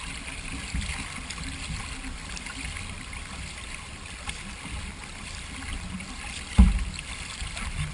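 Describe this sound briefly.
Racing canoe moving on the water, heard from a camera mounted on the hull.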